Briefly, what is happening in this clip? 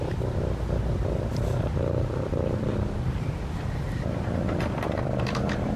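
Domestic cat purring close to the microphone while being petted, a steady pulsing low rumble.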